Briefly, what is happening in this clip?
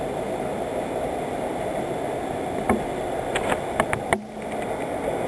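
Passenger train pulling away: a steady rumble of the coaches running on the track, with a few sharp clicks and knocks.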